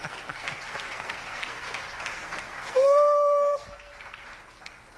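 Congregation applauding, the clapping thinning out. About three seconds in, a loud steady tone sounds for just under a second and then cuts off suddenly.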